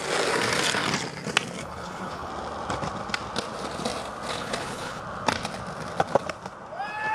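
Skateboard wheels rolling over rough pavement, with scattered sharp clacks of the board popping and landing. Near the end a person gives a long shout.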